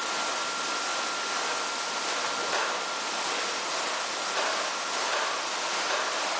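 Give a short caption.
Automatic tunnel car wash running: water jets spraying over a car body and rotating brushes scrubbing, giving a steady rushing hiss.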